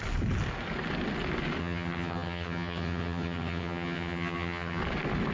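Bicycle tyres rolling over a gravel-and-dirt forest track: a steady crunching crackle of small stones under the wheels, with a low rumble from the rough surface.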